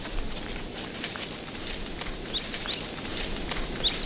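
Outdoor ambience with small crackles and rustles throughout, and a bird giving short, falling chirps from a little past halfway.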